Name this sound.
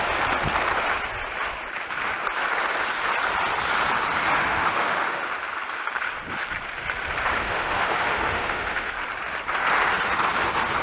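skis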